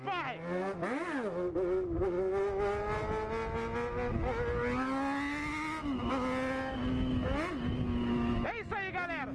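Yamaha XJ6's inline-four engine with a quick rev blip about half a second in, then accelerating up through the gears: the pitch climbs steadily, drops sharply at two upshifts, then settles to a steady cruise.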